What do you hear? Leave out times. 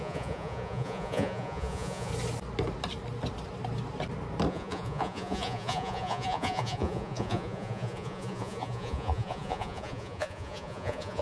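Milk tea being mixed by hand: a metal stirrer clinking and scraping against plastic measuring cups.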